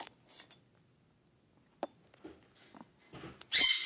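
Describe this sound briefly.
Male eclectus parrot giving a few soft clicks and short chirps.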